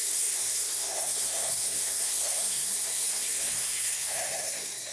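Red corded electric drill running at steady speed with its chuck gripping stretched wire strands to twist them, a steady hiss with a low hum, winding down near the end.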